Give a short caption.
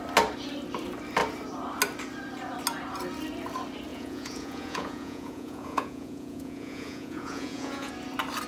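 Metal serving spatula clicking and scraping against a glass baking dish as it cuts through and lifts out a portion of casserole with a cracker-crumb topping.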